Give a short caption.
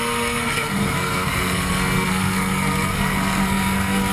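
Touring race car's engine heard from inside the cabin, running hard at high revs.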